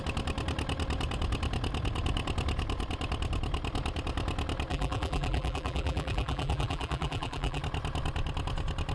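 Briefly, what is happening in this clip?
Bukh Juno vintage diesel tractor engine running steadily under load as it pulls a plough through the soil.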